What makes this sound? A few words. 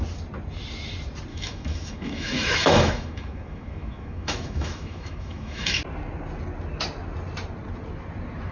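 sliding door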